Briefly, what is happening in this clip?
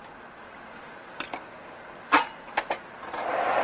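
A few light clicks and taps of a soldering iron and tools being handled against the circuit board.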